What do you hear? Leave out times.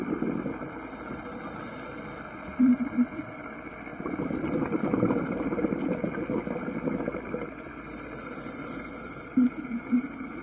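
A scuba diver breathing through an open-circuit regulator underwater.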